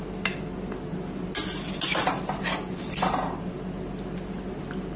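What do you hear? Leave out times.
A ceramic dish and a wooden spoon knocking and scraping against a stainless steel pot as chicken curry is stirred and scooped out: several sharp clinks.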